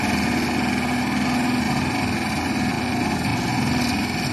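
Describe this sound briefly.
Tractor engine running steadily under load, driving a rear-mounted single-rotor rotary slasher through tall grass.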